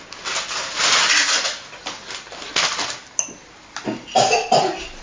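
Rustling and light clicking of hands handling a beaded pendant and drawing thread through the beads, with one sharper click a little before the middle.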